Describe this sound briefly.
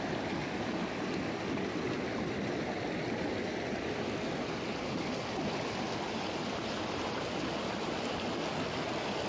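Shallow, rocky creek rushing and splashing over stones in small riffles: a steady, even rush of running water.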